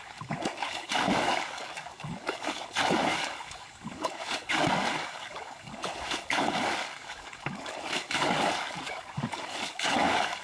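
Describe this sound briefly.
Water bailed out of a muddy ditch with a bucket.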